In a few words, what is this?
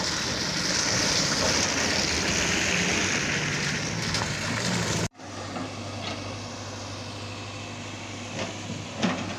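motor vehicle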